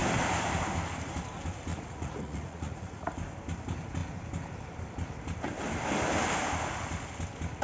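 Wet concrete tipped from a wheelbarrow slides down a wooden chute into the foundation pit, making a rushing swoosh. The swoosh comes twice: at the start and again about six seconds in.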